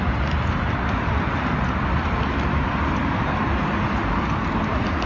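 Steady noise of a child's three-wheeled kick scooter's small plastic wheels rolling over coarse asphalt, mixed with a low rumble of wind on the microphone.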